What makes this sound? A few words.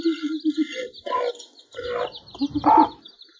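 chicken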